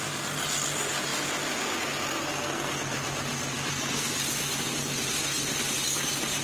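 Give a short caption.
Freight train with a diesel locomotive passing through a station.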